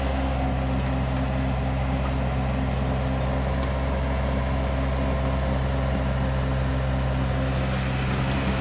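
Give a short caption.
Diesel engine of a 6,000 lb mini excavator running steadily under load while the machine digs.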